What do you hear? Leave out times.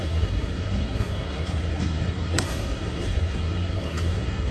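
Badminton rally.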